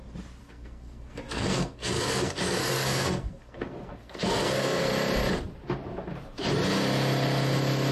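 Electric drum-type drain-cleaning machine running in short bursts, its motor switched on and off about four times, each burst a steady hum.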